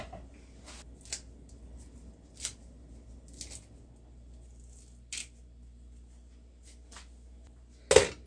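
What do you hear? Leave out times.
Celery stalks being snapped and torn by hand, a scatter of sharp snaps over a low steady hum.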